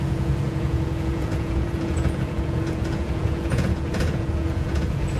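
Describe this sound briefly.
Scania L94UA articulated bus's diesel engine and drivetrain heard from inside the passenger saloon while under way.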